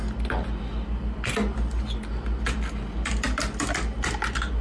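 Sharp plastic clicks and snaps as the black plastic bus-bar covers of a Toyota Prius hybrid battery pack are pried up and popped off the cell terminals: a scattered run of clicks, thickest from about three to four and a half seconds in.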